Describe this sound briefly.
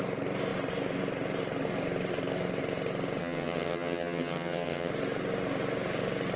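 Cobra 19-inch petrol rotary lawn mower running steadily at working speed while cutting grass, set up for side discharge.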